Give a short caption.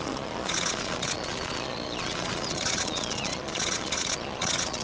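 Small birds calling.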